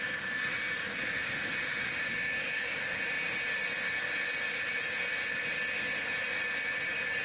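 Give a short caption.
F-4F Phantom's General Electric J79 turbojet engines running steadily: a loud, even jet rush with a constant high whine on top.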